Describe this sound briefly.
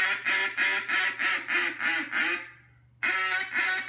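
A reproduction Chick Meade Reelfoot duck call blown by mouth.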